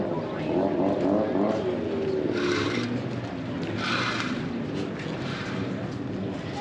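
A motor vehicle engine running, its pitch wavering up and down, with two short hissing rushes about two and a half and four seconds in.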